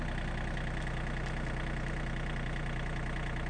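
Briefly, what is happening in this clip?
John Deere 3025E compact tractor's three-cylinder diesel engine running near idle.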